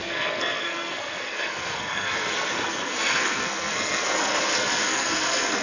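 Airbus A320 airliner on final approach to land, its twin jet engines giving a steady rushing noise with a thin high whine, growing louder as the plane draws near.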